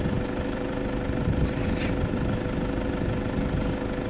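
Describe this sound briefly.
Vehicle engine idling steadily with a constant low hum, and a few short sharp sounds over it.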